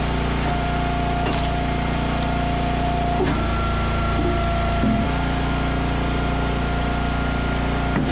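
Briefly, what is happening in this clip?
Eastonmade AXIS wood splitter's engine running steadily.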